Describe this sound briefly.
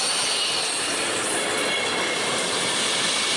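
Hr1 'Ukko-Pekka' steam locomotive no. 1009 and its train of vintage carriages rolling slowly past as it arrives at a station, wheels clacking over rail joints.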